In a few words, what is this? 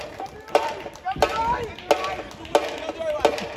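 percussion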